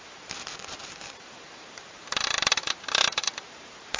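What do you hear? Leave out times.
MIG welding arc stitch-welding a steel repair panel onto a car's lower rear wing.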